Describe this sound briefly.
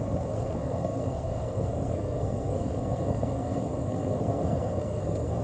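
Forge running with a steady low rumble while the Damascus billet heats toward welding temperature.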